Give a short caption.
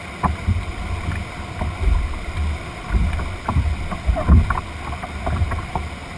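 Whitewater rapids rushing steadily, with irregular knocks and low thumps on the canoe's hull as it is lined down through the current along the bank.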